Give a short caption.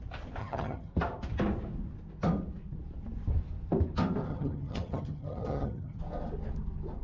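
Irregular knocks and thumps as a freshly landed queen snapper is brought aboard in a landing net and set down on the boat's deck, with the net's metal frame and the fish knocking against the hull.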